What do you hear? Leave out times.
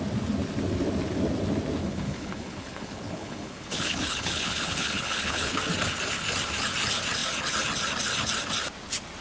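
Thunderstorm sounds.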